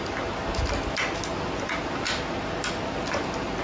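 Light, irregular clicks and taps of plastic parts of a toy spring airsoft rifle being handled and fitted together, about five or six scattered clicks over a faint steady hiss.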